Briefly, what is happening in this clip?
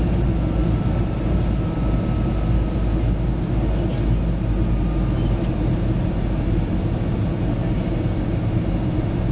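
Steady cabin noise inside a Boeing 737-800 in flight: the low drone of its CFM56 engines and the rush of air along the fuselage, with a faint high whine above it.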